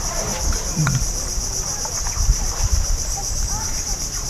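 Steady, high-pitched insect chorus with an even, rapid pulsing trill.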